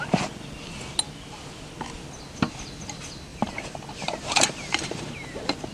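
Wood fire crackling in a small steel tent stove: scattered sharp pops, with a quick cluster of them a little past the middle. A few short bird chirps come in between.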